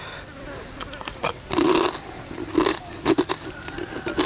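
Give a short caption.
A person chewing a mouthful of crispy-skin duck larb close to the microphone.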